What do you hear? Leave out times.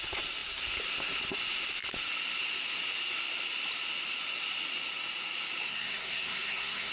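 River rapids rushing in a steady hiss of whitewater.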